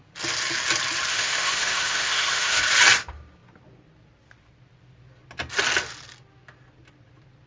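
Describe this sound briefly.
Small electric screwdriver driving screws into a laser printer's gearbox housing.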